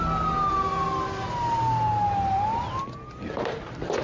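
A police siren wailing: one long tone sliding down in pitch, then turning and rising again, with a couple of light knocks near the end.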